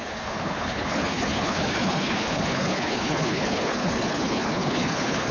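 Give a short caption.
Loud, steady noise of a South Western Railway electric multiple-unit train moving along the platform, its wheels running on the rails.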